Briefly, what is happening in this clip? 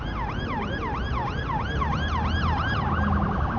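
Busy city street traffic, a steady rumble of engines and tyres.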